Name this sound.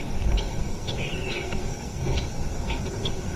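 bird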